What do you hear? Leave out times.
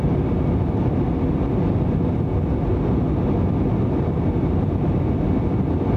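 Steady cabin noise of an Airbus A321 on descent, heard from a window seat over the wing: a constant rush of engine and airflow with a faint steady whine.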